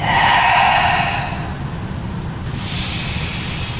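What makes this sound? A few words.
breathing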